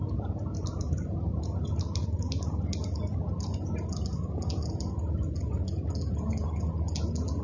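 Light rain: drops ticking irregularly and rapidly, over a low steady rumble.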